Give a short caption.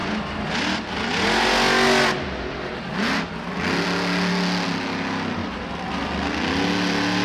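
Monster truck's supercharged V8 revving hard and falling back again and again as the truck is driven around a dirt arena floor. There are about four big throttle bursts.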